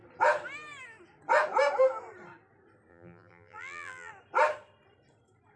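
Cats meowing: four or five separate meows with a rising-then-falling pitch, some short and sharp, with short pauses between them.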